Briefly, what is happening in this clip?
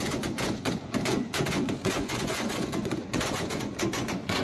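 Fireworks and firecrackers going off: a loud, dense, rapid run of cracks and bangs like machine-gun fire, continuing without a break.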